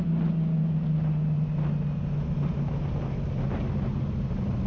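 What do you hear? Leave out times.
Sport motorcycle engine running under the rider with wind rush, its note falling slowly as the bike slows in traffic.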